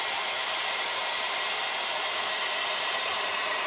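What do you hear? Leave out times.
Heat gun running steadily, a continuous fan-and-air hiss as it blows hot air onto a headlamp's lens seam to soften the glue.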